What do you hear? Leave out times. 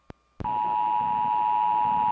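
Emergency Alert System attention signal.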